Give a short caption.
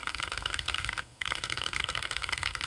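Mechanical keyboard fitted with Akko Jelly White linear switches (35 g) being typed on.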